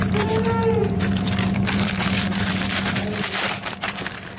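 Clear plastic wrapping crinkling and rustling as it is handled, over a steady low hum that stops about three and a half seconds in.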